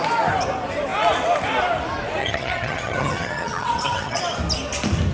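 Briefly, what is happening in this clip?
Basketball game in a gymnasium: a basketball bouncing on the hardwood court, with repeated short thuds, under the talk of spectators and players.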